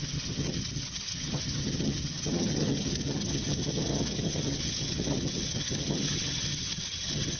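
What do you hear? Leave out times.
Stick (shielded metal arc) welding arc from a ZENY 160-amp DC inverter welder on 110 V, a steady crackling hiss as a fill bead is run on steel.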